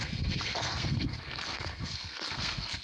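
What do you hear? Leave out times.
Footsteps of a hiker walking uphill on patchy snow and dry grass, one step after another.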